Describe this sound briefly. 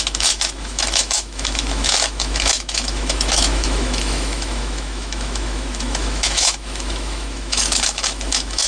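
MoYu Weilong 3x3 speedcube turned at speed during a timed solve: rapid, irregular runs of plastic clicking and clacking as the layers turn, with a few short lulls between runs.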